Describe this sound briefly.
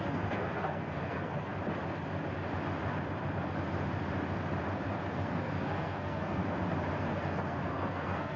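Mobile jaw crusher and screening plant running steadily: a continuous heavy rumble and rattle of rock passing through the machinery, over the drone of diesel engines.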